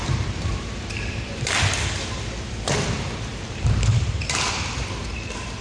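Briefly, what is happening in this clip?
Badminton rally.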